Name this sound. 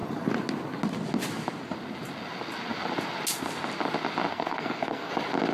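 fireworks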